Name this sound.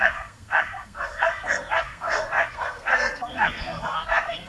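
dog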